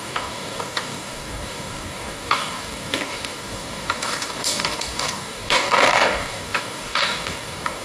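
Small metal parts clicking and clinking against each other as the RV-7 control stick assembly, with its bolt, washers and bushing, is worked into its bulkhead brackets: scattered light taps, with a short rattle about two-thirds of the way through.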